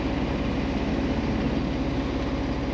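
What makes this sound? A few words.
vehicle engine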